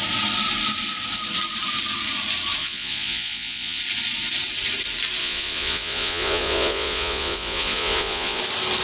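Meat sizzling on a round electric sac griddle: a steady, even hiss of frying.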